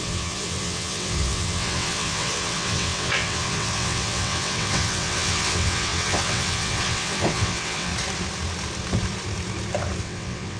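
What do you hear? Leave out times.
Diced vegetables and instant noodles sizzling in a hot pot as they are stirred and tossed, the hiss swelling and easing in stretches.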